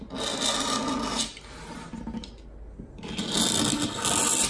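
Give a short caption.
A hand tool scraping along the inside groove of a stained maple cabinet door, working old grime out of the profile. There are three strokes.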